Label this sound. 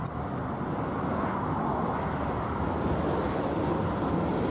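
jet airliner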